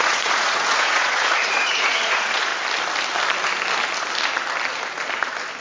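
Audience applauding, a dense steady clapping that slowly dies away over the last couple of seconds.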